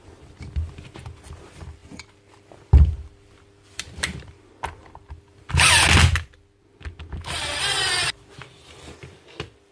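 Makita DTW1002 cordless brushless impact wrench run briefly, without load, after its repair. It gives a loud half-second burst about five and a half seconds in, then a steadier run of just over a second. Clicks and a knock from the tool being handled come before and between the runs.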